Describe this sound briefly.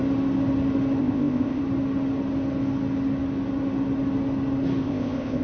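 A steady machine hum, one strong low tone over a faint even hiss, unchanging throughout.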